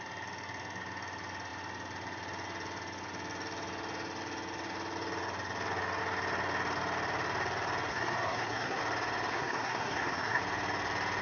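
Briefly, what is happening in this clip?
Vertical milling machine with an end mill cutting along the side of a metal workpiece clamped in a vise, a steady machining noise.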